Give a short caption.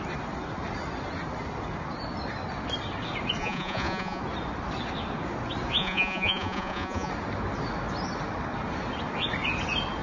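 Small birds chirping in short, scattered calls over a steady outdoor background hiss.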